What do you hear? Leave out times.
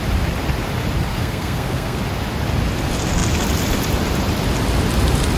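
Outdoor woodland ambience.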